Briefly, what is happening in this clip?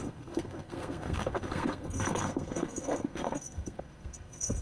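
Ferrets scuffling and wrestling over loose fleece strips: irregular soft thumps and rustles, with a small bell jingling on and off.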